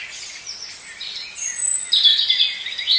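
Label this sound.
bird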